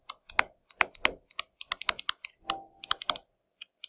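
Stylus tapping and clicking on a tablet screen while words are handwritten: light, quick, irregular clicks, several a second, growing sparser near the end.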